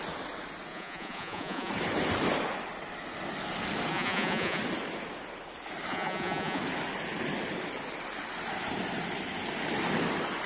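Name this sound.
ocean waves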